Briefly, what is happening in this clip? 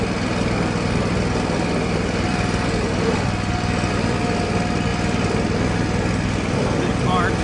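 Lawn mower engine running steadily while cutting grass, with a higher whine that comes and goes.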